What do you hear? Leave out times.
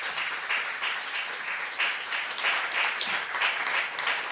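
Audience applause.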